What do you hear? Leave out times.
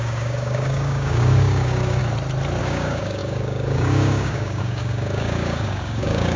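Yamaha Viking side-by-side's single-cylinder engine running under load, rising and falling in repeated surges of throttle as it crawls out of a muddy creek gully and over rough ground.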